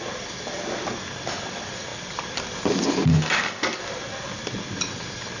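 Tableware handled during a hot-pot meal: a few light clinks of chopsticks, bowls and plastic containers, with a cluster of knocks a little past halfway and one sharp, loud knock among them.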